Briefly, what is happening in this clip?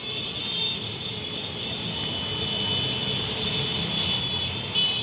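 A long convoy of motor scooters and small motorcycles riding past, their many engines blending into one steady hum.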